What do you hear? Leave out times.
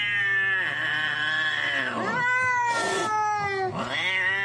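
Cats yowling in an aggressive standoff between a Siamese and a white cat.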